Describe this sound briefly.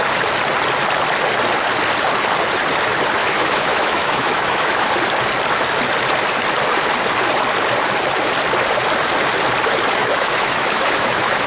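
Fast-flowing creek water rushing steadily around a submerged camera.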